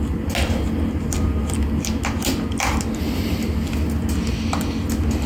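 A small screwdriver working at the screws in an RC buggy's plastic rear chassis: scattered light clicks and taps, with about three sharper clicks.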